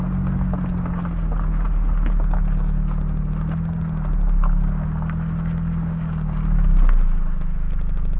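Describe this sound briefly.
Car driving on a road: steady low road and wind rumble with a low engine hum that wavers slightly in pitch, and scattered small ticks from the tyres.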